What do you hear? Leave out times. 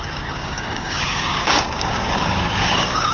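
Traxxas Slash 2WD RC short-course truck with a Castle 5600kv brushless motor driving and jumping on loose dirt.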